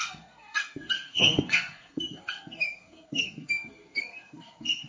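Marker squeaking on a whiteboard in many short strokes, several high squeaks a second, as words are handwritten.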